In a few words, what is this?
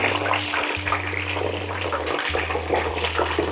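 deep frying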